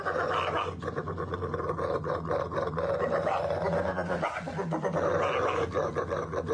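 A dog snarling and growling together with a man's fast, repeated 'bop' vocal noise, loud and continuous with a rapid rattling pulse.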